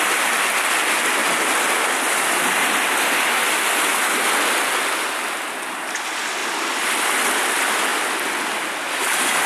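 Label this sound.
ocean waves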